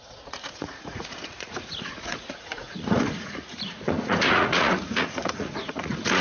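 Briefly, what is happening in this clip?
Old tires and boards being shifted in a junk pile.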